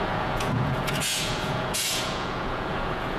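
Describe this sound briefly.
Steady workshop background noise at a sheet-metal folding machine.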